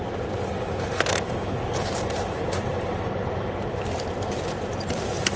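Steady low rushing noise with scattered sharp cracks and crackles, the loudest a little over half a second in and again near the end.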